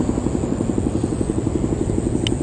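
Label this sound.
engine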